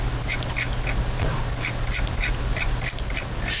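Light, irregular clicking of a computer keyboard and mouse, several clicks a second, over a low steady hum.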